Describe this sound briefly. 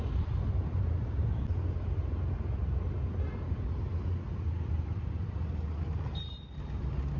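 Busy street traffic with a heavy engine rumble.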